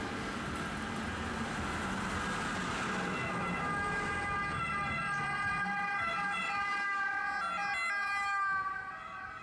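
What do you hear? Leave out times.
Emergency sirens of a Red Cross Renault Master ambulance and a Ford Kuga medical car sounding together on an urgent run, steady tones stepping between pitches, over engine and traffic noise.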